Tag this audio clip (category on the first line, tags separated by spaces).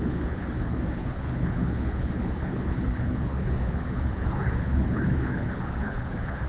Soundscapes > Nature
field-recording raspberry-pi artistic-intervention Dendrophone weather-data sound-installation soundscape alice-holt-forest natural-soundscape phenological-recording modified-soundscape data-to-sound nature